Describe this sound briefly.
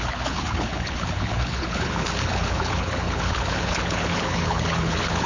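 Small waves lapping and trickling among shoreline rocks and a wooden dock, with many small ticks and splashes over a low steady hum.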